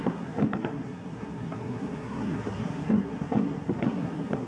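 Aerial firework shells bursting in the distance: a run of sharp bangs, bunched in the first second and again from about three seconds in, over a steady low rumble.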